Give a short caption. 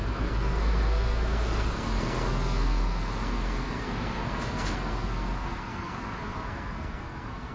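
A city bus passing close by on the road.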